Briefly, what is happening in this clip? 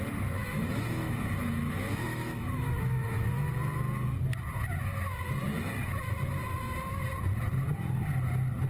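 Nissan S13 drift car's 7.0-litre LS7 V8 rumbling at low revs.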